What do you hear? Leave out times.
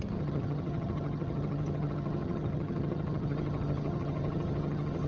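LG DirectDrive front-loading washing machine running its wash with a heavy carpet load in the drum: a steady motor hum with a thin whine.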